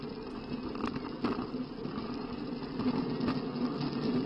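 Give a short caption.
Soapbox cart rolling fast down a tarmac lane: a steady rumble and rattle of wheels and body.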